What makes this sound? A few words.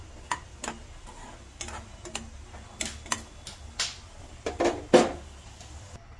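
spatula and pan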